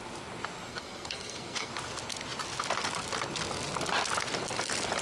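Hard plastic tricycle wheels rolling over brick paving, with a run of irregular clicks and rattles that grows busier about halfway through.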